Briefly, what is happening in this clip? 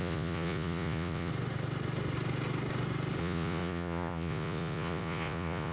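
A small motor vehicle's engine running steadily while travelling along a road.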